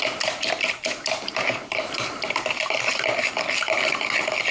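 A whisk beating eggs, sugar and salt in a cup, its wires clicking against the sides in quick strokes, several a second. This is the sugar being stirred until it dissolves.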